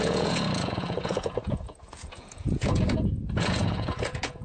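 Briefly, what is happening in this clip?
Small motorbike engine running.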